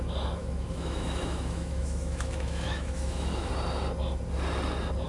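A person blowing hard through pursed lips across wet acrylic paint on a canvas to push and stretch it, in long breaths broken by short pauses to inhale, over a steady low hum.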